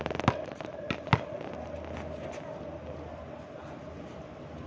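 Volleyball play on an outdoor hard court: a quick run of small crackling clicks at the start, then two sharp slaps of the ball being struck, about half a second and one and a half seconds in, followed by a steady background hush.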